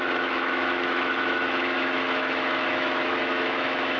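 Van's RV-6 light aircraft's piston engine and propeller running steadily at full takeoff power during the takeoff roll, heard from inside the cockpit as an even drone.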